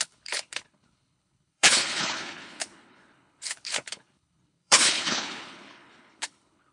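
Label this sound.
rifle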